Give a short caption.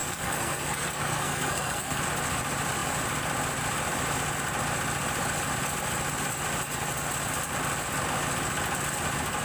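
Organic-waste chopper with twelve blades, driven by its stationary engine, running steadily as compost material is shovelled in.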